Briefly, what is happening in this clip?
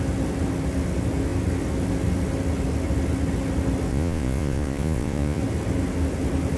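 A steady machine drone with a low, unchanging hum.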